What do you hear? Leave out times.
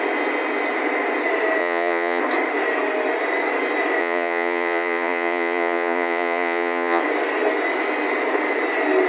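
JCB JS140 tracked excavator's diesel engine and hydraulics working steadily while digging, with a whine that wavers in pitch as the load changes; it sounds thin, without its low rumble.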